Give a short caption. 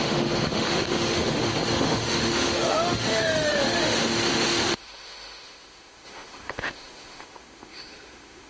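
A small 30 hp motorboat's engine running steadily under way, with rushing wind and water.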